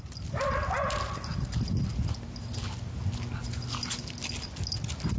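Pug giving one short, pitched bark about half a second in.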